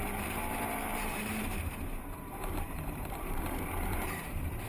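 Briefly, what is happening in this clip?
Pontiac Solstice GXP's turbocharged 2.0-litre four-cylinder engine revving up and falling back again and again as the car is driven through an autocross course, heard from inside the open cockpit with the top down.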